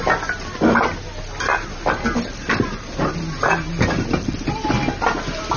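Fired clay bricks clinking and knocking against one another as they are picked up and stacked by hand, a series of irregular sharp clinks with a short ring.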